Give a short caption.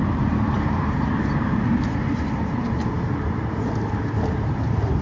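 Inside a moving local bus: a steady engine drone and road noise.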